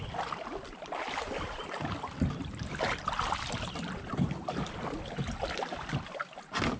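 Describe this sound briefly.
A plastic fishing kayak knocking and scraping against a wooden landing ramp in shallow water.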